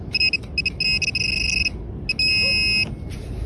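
XP MI-4 metal-detecting pinpointer beeping. It gives a few short beeps, then a quick run of beeps, then a steady tone about two and a half seconds in, which signals that its tip is right on a buried metal target in the sand.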